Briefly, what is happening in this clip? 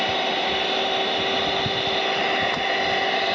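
Electric hand mixer running at a steady speed, its beaters whisking beaten egg whites in a steel bowl as egg yolk is mixed in: an even motor whine.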